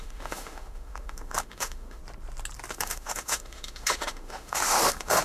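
Brown paper parcel wrapping crinkling and crackling as a utility knife slits it open, then loud ripping as the paper is torn apart by hand near the end.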